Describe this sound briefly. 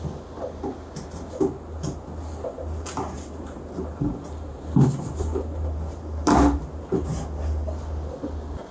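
Handling noise from a corrugated plastic vacuum hose being worked onto a plastic pipe fitting on a bucket lid: scattered light knocks and clicks.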